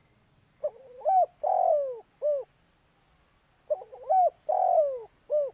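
Spotted dove cooing: two phrases about a second apart. Each phrase is a couple of short rising notes, then a long, louder falling coo, then a short final note.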